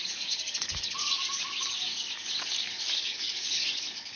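Many small birds chirping and chattering together in a dense, continuous chorus. A short run of about six quick, lower notes from one bird comes a little over a second in. A brief low thump comes just before that.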